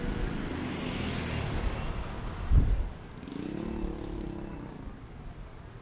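Small motorcycles and scooters passing close by on a street, their engines running over steady traffic noise. A brief low thump about three seconds in is the loudest moment.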